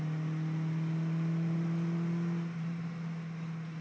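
Ford Escort Cabriolet's four-cylinder engine pulling at high revs, heard from inside the cabin, its note steady and creeping slightly higher. About two-thirds of the way in the note drops in level and stays quieter.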